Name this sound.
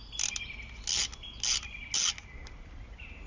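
ratchet wrench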